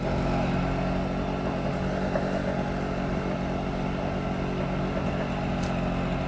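A boat engine running steadily with an even drone.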